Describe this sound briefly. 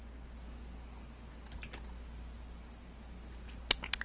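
Sparse computer mouse and keyboard clicks over a faint steady low hum.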